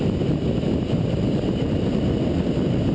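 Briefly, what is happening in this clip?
Mazda MX-5's 1.8-litre four-cylinder engine pulling hard at track speed, its pitch climbing slowly through the revs, under a heavy rush of wind and road noise on the exterior microphone.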